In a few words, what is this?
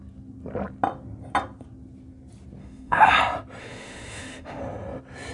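breathing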